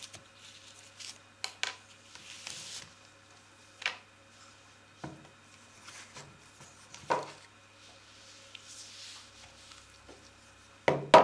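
Handling of a felted hat on its hat block as the ribbon and wooden stick are taken off: scattered light knocks and taps a second or two apart. The loudest pair of knocks comes near the end, as the block is turned over.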